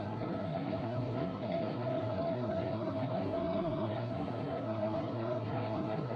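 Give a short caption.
Steady in-flight cabin noise of a Boeing 777-300 at the window seat: an even rush of air and engine noise with a steady high-pitched hum running through it.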